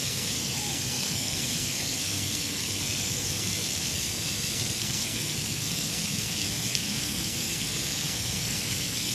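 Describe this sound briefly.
Steady open-air park background.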